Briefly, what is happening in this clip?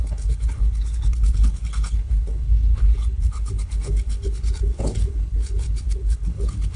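Paintbrush stroking sealer onto a pine board: a run of quick, scratchy bristle strokes on the wood with an occasional light knock, over a low steady hum.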